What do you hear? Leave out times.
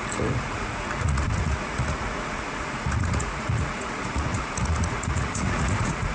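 Typing on a computer keyboard: irregular runs of keystroke clicks, with dull low thuds among them, over a steady background hiss.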